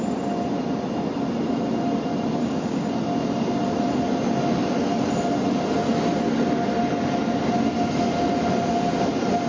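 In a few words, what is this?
train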